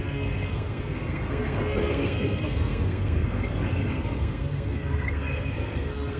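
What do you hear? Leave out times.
A CSX double-stack intermodal freight train's container-laden well cars rolling past close by, with a steady, loud noise of steel wheels on the rails.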